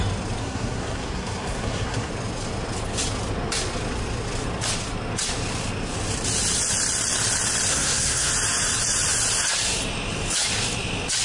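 LG inverter refrigerator compressor running with a low steady hum. It is driven by a control board whose six-blink compressor-start fault has been cleared by replacing an IC. A few light clicks, and a hissing rustle for about three seconds from around six and a half seconds in.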